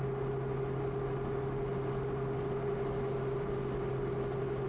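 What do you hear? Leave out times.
A car cruising at a steady speed, heard from inside the cabin: a steady engine drone.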